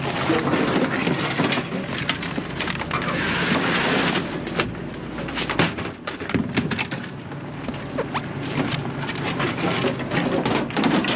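Hairy crabs' hard shells knocking and clattering as they are sorted by hand in a steel tray and handled into plastic baskets, many sharp clicks over a steady wash of noise.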